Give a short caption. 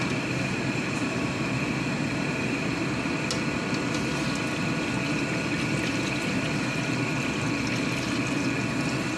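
Metal spatula knocking and scraping against a wok during stir-frying.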